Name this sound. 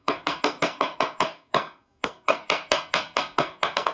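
wood knocking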